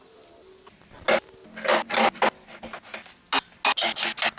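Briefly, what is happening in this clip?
Irregular wooden knocks and metal clacks of bar clamps and hardwood blocks being handled and tightened on a glue-up, a few of them sharp and loud.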